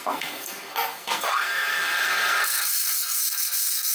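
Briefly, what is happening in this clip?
Wood lathe running with a steady machine whine and hiss, the wood spinning on it under a hand and a turning tool.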